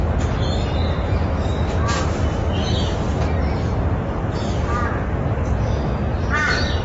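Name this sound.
crow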